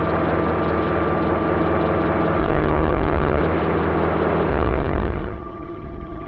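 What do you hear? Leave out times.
Radio-controlled scale Westland Lynx helicopter flying past, its rotors and drive running steadily with a constant whine.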